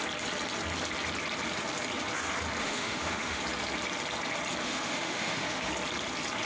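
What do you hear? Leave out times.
Thick koorkka (Chinese potato) masala curry simmering in a pan, a steady bubbling and spitting as its liquid reduces toward a thick paste.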